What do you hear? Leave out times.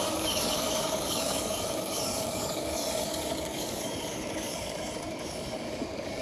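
Small live-steam garden-scale train running along the track.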